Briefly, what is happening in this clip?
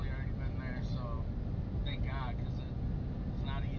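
Steady low rumble of a semi-truck's engine and road noise heard inside the cab while driving, under a man's voice talking on and off.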